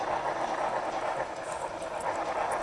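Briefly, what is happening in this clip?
HO scale model trains running on the layout: the locomotive's motor and gears whir, and the wheels roll with fine, rapid clicking on the track.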